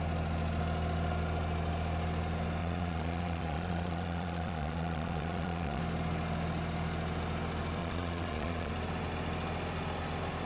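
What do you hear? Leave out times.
Ford 230A tractor engine running steadily as the tractor is driven at low speed, a continuous low hum.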